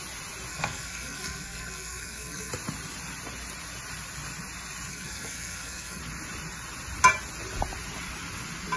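Food sizzling in a frying pan as cooked rice is spooned onto the sautéed chicken, shrimp and vegetables for fried rice (chaufa). Now and then a spoon or spatula clicks against the bowl or pan, with one sharp knock about six and a half seconds in.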